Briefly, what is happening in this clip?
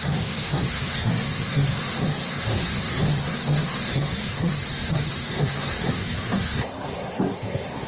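GWR 5600-class 0-6-2 tank locomotive No. 6695 pulling away with its train.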